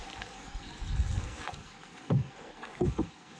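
Hollow knocks on a canoe's hull: one about two seconds in, then two more in quick succession just under a second later.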